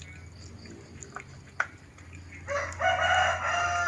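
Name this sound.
rooster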